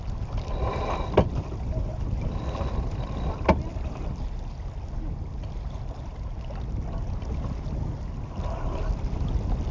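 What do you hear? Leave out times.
J-35 sailboat moving under sail: a steady low rumble of wind on the microphone and water rushing along the hull. A few sharp knocks are scattered through it.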